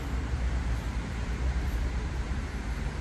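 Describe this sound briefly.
Steady city street traffic noise from passing road vehicles, mostly low in pitch.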